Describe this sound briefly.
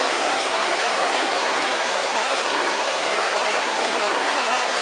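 The shallow North Fork of the Virgin River rushing over a cobble bed in the slot canyon, a steady, even hiss of flowing water.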